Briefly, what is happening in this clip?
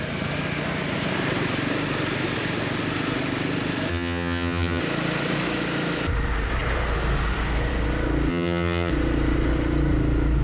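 Onboard sound of a Honda CRF250L's single-cylinder engine running as the bike rides a rough mountain track, with road noise.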